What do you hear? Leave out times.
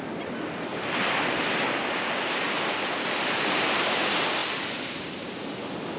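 Small ocean waves breaking on a sandy beach and washing up the shore.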